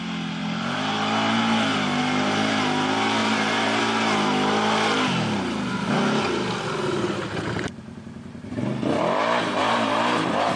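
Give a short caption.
Can-Am ATV's V-twin engine revving hard as it ploughs through deep mud, the note rising and falling with the throttle.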